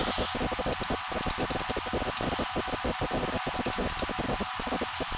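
Irregular runs of quick clicks from a computer keyboard and mouse as software settings are adjusted, over a steady hiss.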